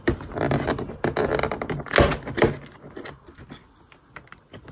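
Fingernails scratching and tearing at the perforated cardboard door of a chocolate advent calendar, with two sharp snaps a little after two seconds in, then a few faint ticks.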